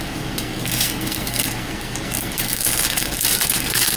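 A bag of craft gel embellishments being opened by hand, its packaging crinkling and crackling, busier in the second half.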